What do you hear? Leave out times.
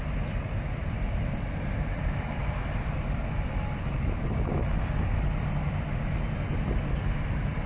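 Steady low engine rumble from ships in the harbour, with wind buffeting the microphone.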